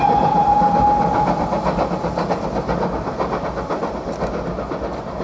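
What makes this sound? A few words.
steam train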